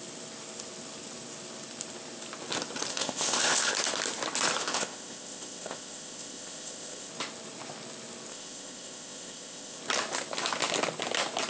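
Plastic pouch of shredded cheese crinkling and rustling in two spells, about two and a half to four and a half seconds in and again near the end, as it is handled and cheese is pinched out of it.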